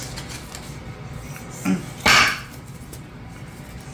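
A card or deck of cards slapped down on a table: one sharp knock about two seconds in, with a fainter tap just before it.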